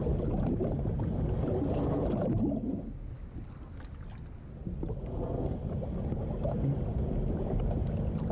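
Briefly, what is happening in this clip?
Wind rumbling on the microphone and water lapping at a bass boat's hull, with a faint low steady hum underneath.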